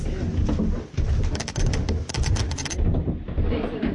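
Footsteps and handling noise going down a narrow staircase, with a quick rattle of sharp high clicks for about a second and a half in the middle.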